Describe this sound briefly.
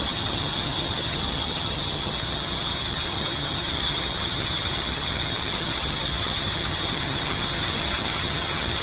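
Hurricane-force wind and rain, a steady rushing noise with wind buffeting the microphone, over a steady high-pitched whine.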